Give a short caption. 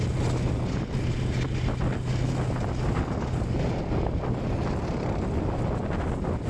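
Vehicle engine running at a steady speed with a constant low hum, under heavy wind noise on the microphone, as when riding along.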